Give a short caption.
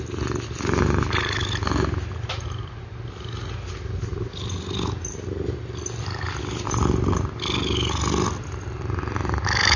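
Orange tabby kitten purring softly while being stroked, with occasional louder brushing sounds of the hand on its fur.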